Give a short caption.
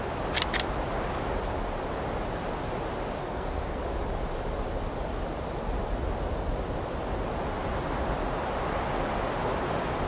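Steady rush of wind over open mountain ground.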